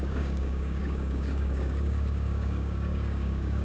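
Motor scooter engine running steadily while being ridden, a low even drone as it pulls up a slope.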